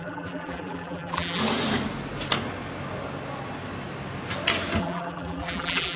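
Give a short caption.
NZ3260 pneumatic edge-curling machine for paper tubes and cardboard boxes running with a steady hum. Several short hisses of compressed air come as its cylinder drives the curling head down and back up.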